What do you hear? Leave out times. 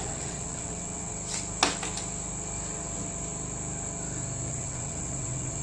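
Soft handling sounds of fabric being folded and a tape measure laid along it, a few light taps and rustles.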